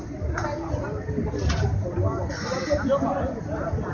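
Voices talking in the background of a street food stall, with two sharp clicks and a brief hiss midway.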